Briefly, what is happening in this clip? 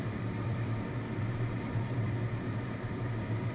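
Steady low kitchen hum with a faint hiss over it, with no clear sizzle of frying.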